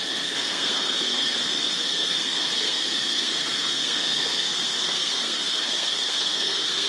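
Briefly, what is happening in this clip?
A chorus of insects drones steadily at one high pitch.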